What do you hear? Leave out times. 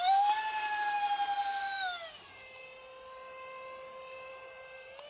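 Electric ducted-fan motors of a radio-controlled Su-35 model jet whining in flight, the pitch following the throttle.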